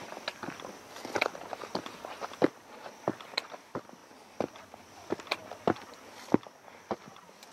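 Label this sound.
footsteps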